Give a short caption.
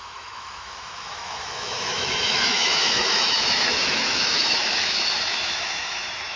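EN57 electric multiple unit passing close by at speed.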